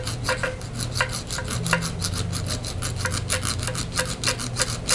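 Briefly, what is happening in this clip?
Fine hand file drawn in light, gentle strokes across the edge of a small metal trigger part from a Typhoon X12 shotgun.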